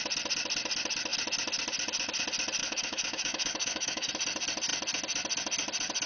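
Clarkson model vertical steam engine running on compressed air in reverse, its exhaust puffing in a rapid, even beat.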